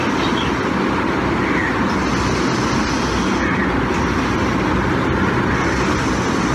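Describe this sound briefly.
Steady background noise.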